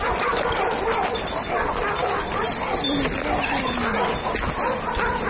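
Dogs faintly whining and barking, with a low gliding whine a little after two and a half seconds in.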